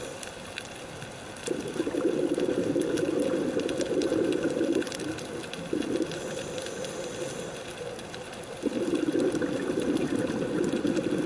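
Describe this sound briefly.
Scuba regulator exhaust.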